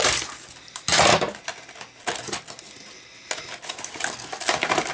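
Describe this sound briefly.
Action figure packaging being opened: a cardboard box and clear plastic blister tray handled and pulled apart, giving irregular plastic crinkles and clicks.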